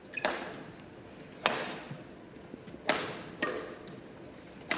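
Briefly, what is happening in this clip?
Badminton rackets striking a shuttlecock back and forth in a long doubles rally.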